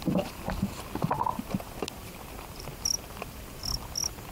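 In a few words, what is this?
clicks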